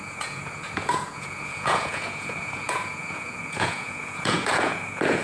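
Badminton rackets striking a shuttlecock in a fast rally: a series of sharp smacks about once a second, with three in quick succession near the end.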